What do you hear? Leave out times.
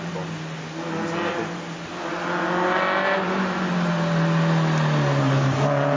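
Peugeot 309 GTI16 rally car's four-cylinder engine revving hard and dropping back again and again through gear changes and braking, in several separate passes that change abruptly.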